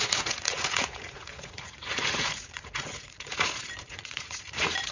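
Crinkling of a plastic salad-kit packet as its crouton strips are shaken out onto a bowl of chopped salad. It is faint and comes in several short spells.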